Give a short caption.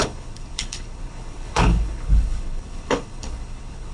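Scattered light clicks and taps of handling at a desk.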